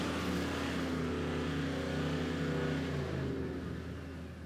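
A diesel 4WD's engine revs hard under load as it tows a trailer through a muddy channel crossing, with water and mud spraying and hissing off the tyres. The engine and spray ease off near the end.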